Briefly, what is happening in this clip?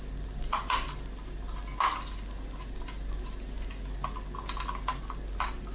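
Light plastic clicks and knocks as a Kyosho Mini-Z Overland Hummer H2 RC car is turned over and handled, its chassis and wheels tapping and clicking at irregular moments, with a few sharper clicks.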